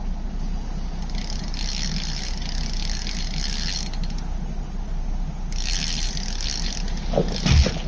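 Fishing reel working against a big trout on the line: fast clicking of the reel's gears or drag in two spells of a couple of seconds each. A few dull knocks near the end.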